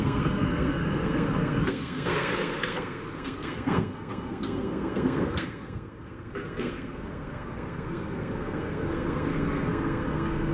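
R32 subway train in a station. A low running rumble gives way about one and a half seconds in to a sudden hiss of air, followed by scattered knocks and clicks. The standing train then gives a steady low hum.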